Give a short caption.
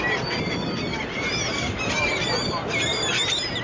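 A flock of gulls calling, many short overlapping calls throughout, over a steady low background noise.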